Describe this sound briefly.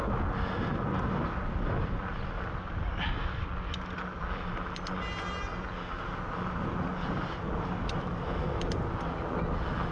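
Wind rushing over the microphone of a camera carried on a moving bicycle, with a steady low rumble of road and tyre noise and cars driving past in the next lanes.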